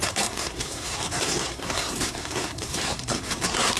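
Plastic bag of wrapped chocolates crinkling as it is handled and individually wrapped sweets are pulled out, a run of irregular sharp crackles.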